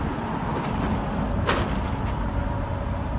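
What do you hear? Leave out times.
Motorised steel roller shutter rolling up. A steady motor hum runs under the rattle of the slats as they wind onto the drum, with a few sharp clicks.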